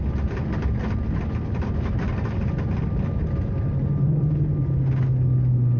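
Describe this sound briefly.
Cabin noise inside a Bombardier CRJ-900LR on its landing roll: a loud, steady rumble with scattered rattles.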